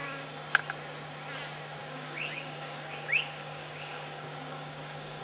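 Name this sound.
chirps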